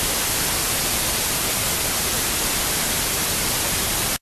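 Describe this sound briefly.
Steady, even static hiss, bright and unchanging.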